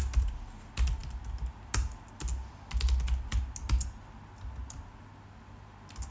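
Typing on a computer keyboard: irregular key clicks in short runs, thinning out into a brief pause near the end.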